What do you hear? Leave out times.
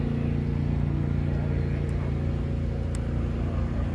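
An engine running at a steady idle, a low even hum without revving.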